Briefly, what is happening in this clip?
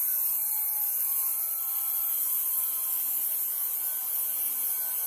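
A power tool whirring with a loud hiss and a whine that rises and falls slightly.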